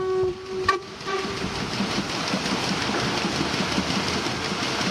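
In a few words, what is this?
steam whistle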